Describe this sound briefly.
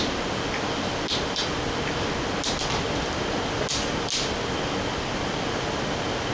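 Sharp, irregular clicks and taps from a cat batting at a click beetle, coming singly or in quick pairs and small clusters.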